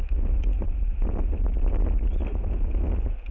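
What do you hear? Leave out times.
Strong gusty wind buffeting the microphone: a heavy, continuous low rumble with irregular crackling.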